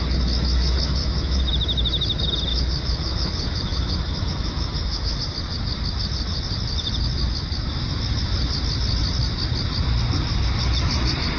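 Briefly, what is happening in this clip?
A chorus of night insects, crickets among them, trilling steadily at several high pitches.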